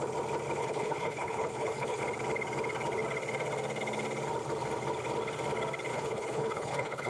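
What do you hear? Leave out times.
Craftsman 22-inch scroll saw running at a reduced speed, its blade reciprocating steadily as it cuts small inside cutouts in oak. The sound breaks off a few times.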